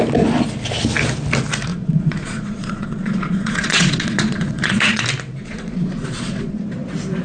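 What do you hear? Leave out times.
Scattered clicks and rustles from blue plastic measuring cups and packaging being handled while baking ingredients are measured out, with a few sharper knocks.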